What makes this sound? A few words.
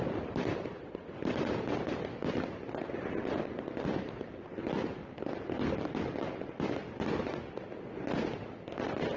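fireworks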